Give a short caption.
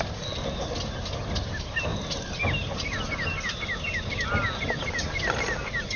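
A knife chopping green chillies on a wooden board in short, uneven taps, while birds chirp repeatedly in the background.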